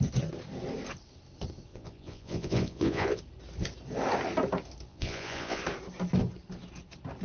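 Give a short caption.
Cardboard shipping box being handled and opened: irregular rubbing and scraping of cardboard flaps, with a few sharp knocks as the box is moved about.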